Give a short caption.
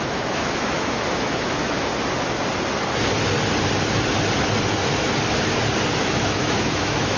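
Steady rush of falling water from a waterfall on a mountain creek.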